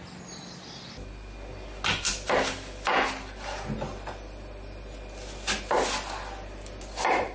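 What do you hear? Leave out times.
Chef's knife cutting an apple on a wooden chopping board.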